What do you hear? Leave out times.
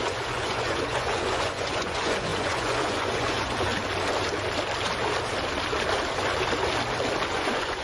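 Steady rush of water splashing and lapping close to the microphone, with a faint low hum underneath.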